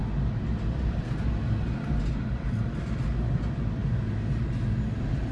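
Freight train of open-top coal hopper cars rolling past close by: a steady low rumble of wheels on the rails, with faint light clicks now and then.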